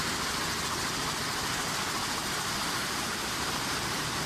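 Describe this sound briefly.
Rows of Toyota air-jet weaving looms running at full speed: a loud, steady mechanical din with a strong hiss, unbroken throughout.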